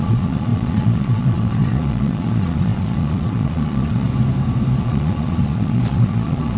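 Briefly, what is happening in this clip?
Steady low mechanical hum, even and unchanging, with a few faint light clicks over it.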